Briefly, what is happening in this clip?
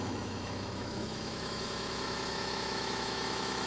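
Taig CNC milling machine squaring metal bar stock: the spindle runs steadily while the cutter faces the top of the bar, a continuous machining whir with no pauses.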